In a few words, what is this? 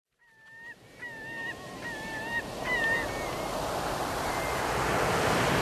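ocean waves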